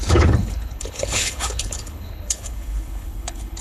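Steel tape measure being pulled out and set against a gearbox shaft inside the bellhousing: a brief rustle followed by a few sharp light clicks, over a steady low rumble.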